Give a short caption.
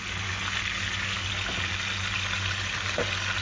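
Jack crevalle fillets pan-frying in hot oil, with a steady sizzling hiss.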